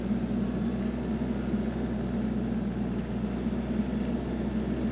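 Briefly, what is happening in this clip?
TYM 474 compact tractor's diesel engine running steadily.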